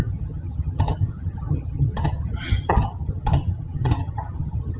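A computer mouse clicking sharply about six times, at irregular intervals of roughly a second.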